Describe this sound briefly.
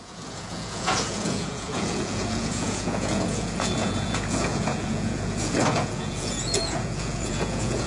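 SANY crawler excavator's diesel engine running while its steel tracks and bucket clank and knock as it moves over the rubble-strewn ground.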